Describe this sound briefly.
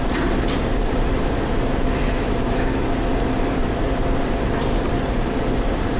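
Scissors cutting a small patch of polyester linen fabric, with faint snips at irregular moments over a steady background hum.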